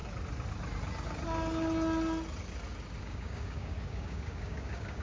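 Diesel tractor engines running as the tractors roll past at low speed. About one and a half seconds in, a horn sounds once for about a second.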